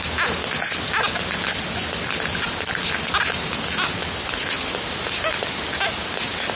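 Ten-day-old Shih-poo puppies nursing from their mother: a steady run of soft, irregular wet suckling clicks and smacks, with a few brief squeaks.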